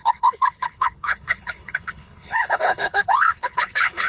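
A young child laughing hard: a quick run of short, high laughs at about six a second, then longer squealing laughs that rise and fall in pitch.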